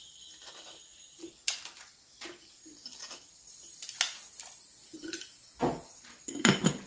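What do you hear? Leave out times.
Scattered light knocks and clatter from objects being handled.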